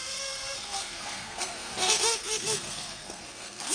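Small nitro engine of a radio-controlled truggy running at a steady high pitch for about the first second, then fainter, with a few short rising-and-falling sounds about halfway in.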